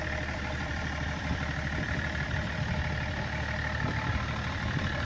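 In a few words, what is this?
car engine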